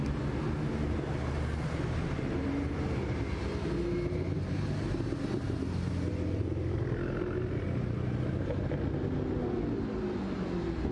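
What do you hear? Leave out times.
A car engine running under way, its pitch shifting with throttle and gear changes.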